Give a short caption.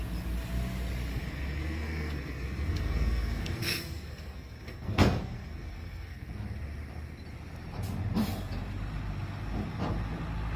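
Hyundai dump truck's diesel engine running while the raised tipper bed empties its load of soil.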